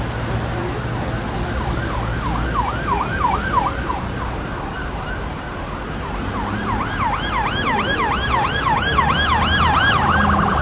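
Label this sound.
siren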